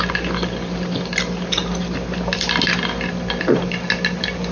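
Soft sipping through a straw and swallowing: a string of small wet mouth clicks, with one louder sound about three and a half seconds in, over a steady low hum.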